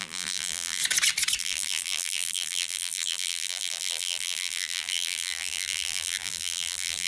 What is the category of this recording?
Sound effects > Other